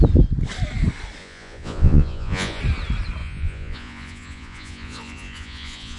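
Baitcasting reel being cranked in after a cast, a faint steady hum from about four seconds in, after knocks and thumps from handling the rod in the first half. A few small bird chirps over it.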